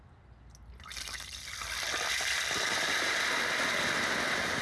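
Octopus going into a large wok of hot oil: a deep-frying sizzle that starts about a second in and builds to a loud, steady hiss.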